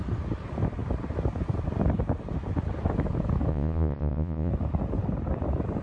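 Wind buffeting the microphone: a loud, low rumble that rises and falls in gusts.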